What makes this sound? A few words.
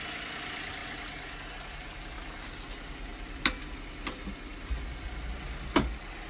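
truck engine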